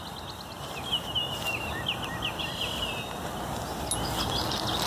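Wild birds singing: a quick series of short sliding chirps for the first three seconds, then higher, thinner chirps near the end, over a low steady outdoor rumble.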